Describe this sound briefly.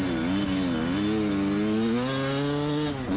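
Dirt bike engine revving up and dropping back again and again while riding a trail, with wind noise over the microphone.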